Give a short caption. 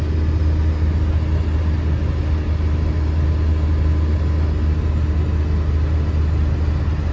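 Truck's diesel engine and road noise heard inside the cab while driving at speed.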